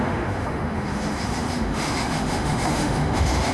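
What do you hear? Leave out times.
Electric passenger trains passing slowly on the tracks, rumbling and clattering over the rails.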